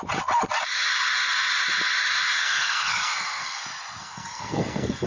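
Cordless drill boring a hole into a wood log: a steady whirring hiss that starts about a second in and fades away about three seconds later.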